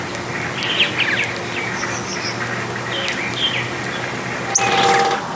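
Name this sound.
songbird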